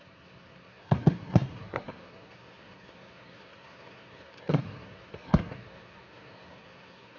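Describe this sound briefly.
Aerial firework shells bursting overhead.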